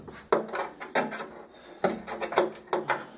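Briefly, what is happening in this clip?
Stainless-steel washing-machine drum being shifted and turned over by hand, its thin metal shell clanking and knocking in a string of sharp knocks.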